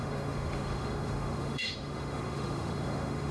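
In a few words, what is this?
metal clink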